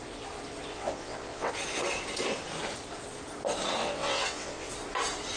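A kitchen knife scraping chopped boiled beef tongue off a wooden cutting board into a pan, with three sharp knocks about one and a half, three and a half, and five seconds in, and short scraping between them.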